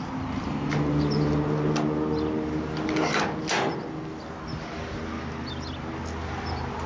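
Steel drop-side latch lever on a tipper truck's aluminium load bed clacking as it is worked, with a loud clunk about three and a half seconds in as it is pushed shut. A motor vehicle engine runs steadily underneath.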